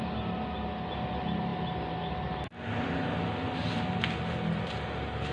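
Steady electric hum from a single-12-volt-battery converted electric bicycle's powered drive (voltage converter and brushless hub motor), with a thin steady whine over it; it drops out briefly a little before halfway.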